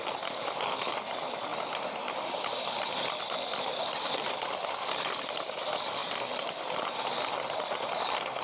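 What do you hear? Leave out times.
Plarail battery-powered toy train running along plastic track, heard close up from a camera riding on it: a steady rattling running noise with many small clicks from the wheels and gears.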